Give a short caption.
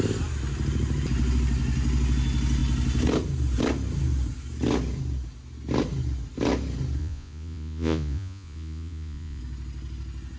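Royal Enfield GT650's parallel-twin engine through a loud aftermarket exhaust, running and revving.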